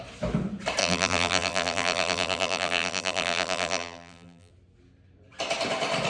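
Electric gel blaster firing on full auto: a rapid mechanical rattle in bursts, with a short one at the start, a long one of about three seconds, then a pause and a shorter burst near the end.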